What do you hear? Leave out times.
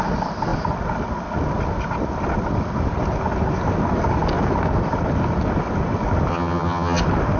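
Bicycle ride heard from an action camera: wind buffeting the microphone and tyre rolling noise, with a few sharp clicks and rattles.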